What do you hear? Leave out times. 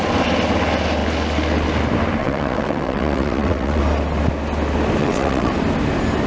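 Black Hawk-type firefighting helicopter flying past low overhead, its turbine and rotor running steadily.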